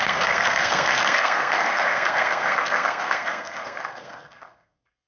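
Audience applauding, with one sharp, loud clap close by just after the start. The applause fades away and stops about four and a half seconds in.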